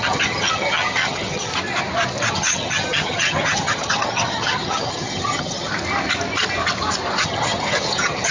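Dogs play-fighting at close range: a string of short, quick, irregular breathy and scuffling sounds in clusters as one dog mouths another.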